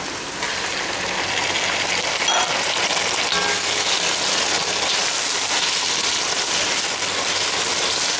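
Chopped tomatoes and onions frying in hot oil in a pot: a steady sizzle that grows louder over the first few seconds. A wooden spoon stirs them, with a knock against the pot about two and a half seconds in.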